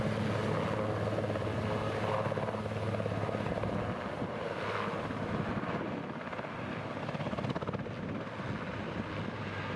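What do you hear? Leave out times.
Super Puma-family military helicopter taking off: turbines and rotor making a loud, steady low drone as it lifts from the pad and climbs away.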